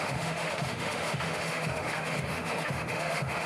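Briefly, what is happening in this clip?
Old horizontal log sawmill cutting lengthwise through a log, the blade rasping steadily through the wood with a low, regular pulsing underneath.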